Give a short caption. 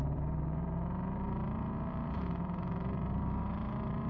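2020 Shelby GT500's supercharged 5.2-litre V8 accelerating hard under full throttle.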